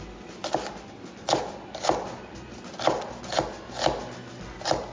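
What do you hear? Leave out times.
Chef's knife dicing jalapeño on a plastic cutting board: about ten separate knocks of the blade on the board, unevenly spaced.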